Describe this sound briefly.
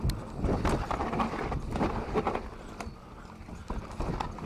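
A YT mountain bike descending a rough dirt trail: tyre noise over the ground, with frequent sharp rattles and knocks from the bike over roots and stones.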